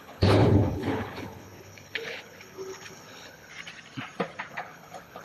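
Sheet-steel cabinet door shut with one loud metal bang about half a second in, ringing briefly as it fades, followed by small scattered metallic clicks and jingles of keys and drawer locks being worked.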